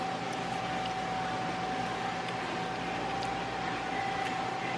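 Steady hum of running machinery with a constant high whine over it, unchanging throughout.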